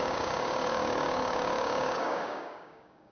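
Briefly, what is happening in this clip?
Pneumatic air hammer running in two long runs of rapid hammering, driving the caulked edge of a filter cloth into the groove of a filter-press chamber plate.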